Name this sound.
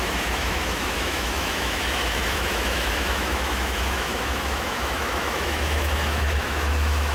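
rain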